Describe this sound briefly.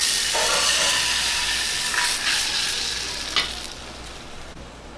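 Crepe batter sizzling in a hot nonstick frying pan as it is poured in and swirled.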